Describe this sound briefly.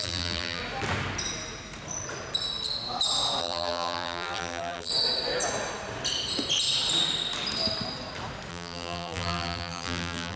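Basketball bouncing on a hardwood gym floor during play, with sneakers squeaking and players calling out, all echoing in a large sports hall.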